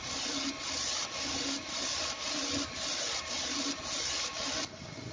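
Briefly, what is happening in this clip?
A3 UV printer printing on bottles in a rotary fixture.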